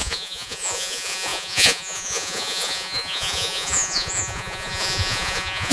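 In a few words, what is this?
ambience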